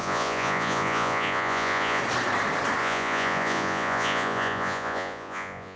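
A small audience applauding, the clapping dying away near the end.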